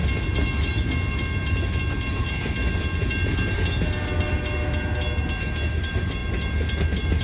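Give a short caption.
Freight train's gondola cars rolling past a grade crossing: a steady rumble of wheels on the rails. The crossing bell rings over it, with several steady high ringing tones.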